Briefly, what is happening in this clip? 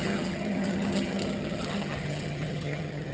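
A steady low motor hum.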